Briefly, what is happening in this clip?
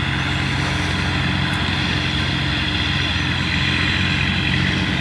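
Steady drone of an engine running at constant speed, its pitch unchanging.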